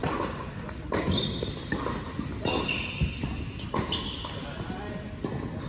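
Tennis racket strings striking the ball through a serve and a short rally on an indoor hard court: a loud serve hit just after the start, then about four more hits roughly a second apart, echoing in the hall. High shoe squeaks on the court follow several of the hits.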